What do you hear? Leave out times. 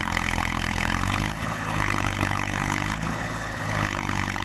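Mahindra 275 DI tractor's three-cylinder diesel engine working under load, pulling a soil-loaded trolley.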